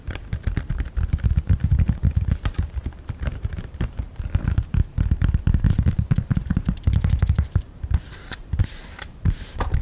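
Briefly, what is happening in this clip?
Fingernails tapping and scratching rapidly on the lid of an Acer Aspire 3 laptop held right against the microphone, many quick ticks over a deep thudding.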